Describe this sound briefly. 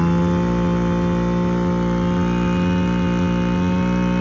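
Mitsubishi TL23 brush cutter's 23cc two-stroke engine idling.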